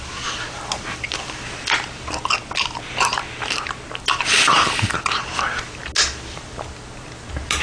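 Close-miked eating sounds of someone working through soft ice cream cake: chewing and wet mouth smacks, with scattered sharp clicks of a metal spoon and fork. The loudest click comes about five and a half seconds in.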